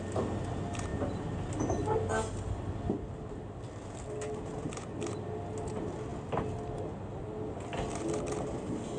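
115-series train cars rolling slowly during shunting, with wheels knocking and clicking over the track, short squeals, and a steady low hum underneath.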